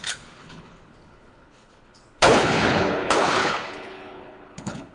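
Two shots from a Desert Eagle pistol, about a second apart, each ringing out in the echo of an indoor shooting range. A couple of sharp clicks come just before the first shot.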